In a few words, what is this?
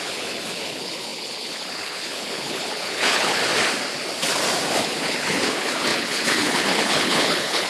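sea waves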